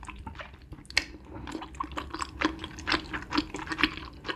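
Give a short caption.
Close-miked eating of spicy hot pot noodles: wet chewing and smacking mouth sounds.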